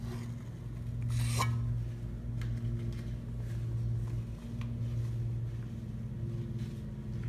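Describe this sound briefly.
Lawn mower engine running at a steady pitch, its drone rising and falling in loudness as the mower moves.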